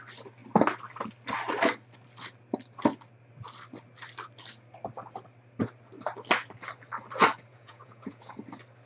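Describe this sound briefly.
Hands tearing the cellophane wrap off a trading-card hobby box, opening the cardboard box and handling the plastic-wrapped card packs. The sound is irregular crinkling, rustling and tearing with short louder bursts, over a faint steady low hum.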